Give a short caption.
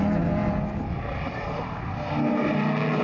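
Classic saloon race cars running hard through a corner, their engines at high revs with the pitch rising and falling as they accelerate and shift.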